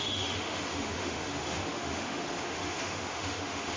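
Papdi, flat rounds of maida dough, deep-frying in medium-hot oil: a steady sizzle and bubble as the oil cooks them crisp.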